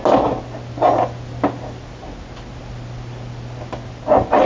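Small clicks and knocks of test leads and parts being handled on a workbench: a sharp one just after the start, a couple more over the next second and a half, and a quick cluster near the end. A faint steady low hum runs underneath.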